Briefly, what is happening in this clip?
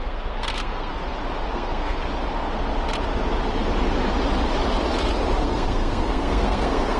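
Three-cylinder Peppercorn A1 Pacific steam locomotive 60163 'Tornado' and its train approaching and growing steadily louder.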